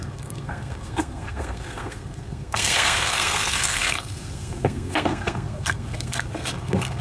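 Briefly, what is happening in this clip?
Food preparation by hand: crisp snaps of water spinach stems.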